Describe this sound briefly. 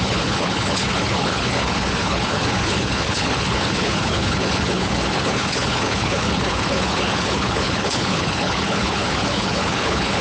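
Automatic flatbread baking machine running with a steady low hum.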